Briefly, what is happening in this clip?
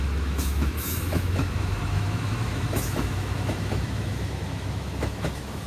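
A red passenger train running along the station tracks below.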